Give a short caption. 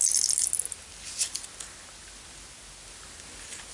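Soft clay and slime being squeezed out of small plastic bags into a plastic tub: irregular squelching and bag-crinkling handling sounds.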